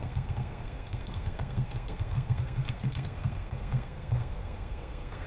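Typing on a computer keyboard: a run of quick, irregular key clicks as a short phrase is typed.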